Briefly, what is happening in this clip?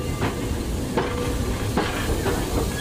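South African Railways Class 15F steam locomotive reversing slowly, pushing its tender and a water tank wagon. The wheels give sharp, irregular knocks that come quicker as more wheels roll past, over a hiss of steam that grows louder as the locomotive draws level.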